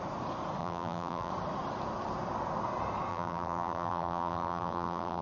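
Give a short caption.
Steady high-pitched insect drone over a wash of outdoor background noise.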